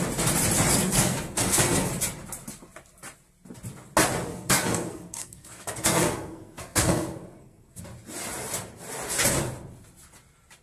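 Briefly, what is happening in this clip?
A metal filing cabinet and other workshop gear being moved and set in place: irregular knocks and bangs.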